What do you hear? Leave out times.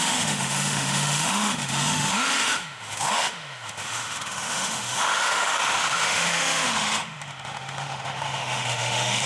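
Monster truck engines revving hard again and again, the pitch climbing and falling with each blip of the throttle, with a few abrupt cuts in the sound.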